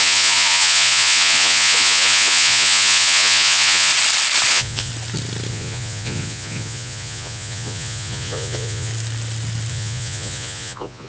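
Steaks searing in a cast iron skillet over a campfire, a loud, even sizzle that cuts off abruptly about four seconds in. After that it is much quieter: a steady low hum with a few faint crackles.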